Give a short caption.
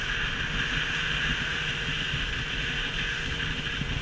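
Rigid inflatable motorboat under way at speed: its engine running steadily under heavy wind noise on the microphone, with a few short thumps as the hull meets the waves.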